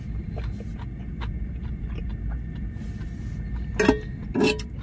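Chopsticks picking at food in a cast-iron skillet, making small clicks and scrapes, with two louder ringing knocks against the pan about three and a half seconds in. A low steady hum runs underneath.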